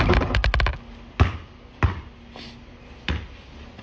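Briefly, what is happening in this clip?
Basketball bouncing on a paved driveway.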